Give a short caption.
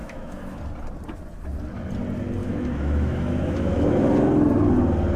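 4WD engine working through soft sand dunes, the revs rising and falling as the driver picks a way through.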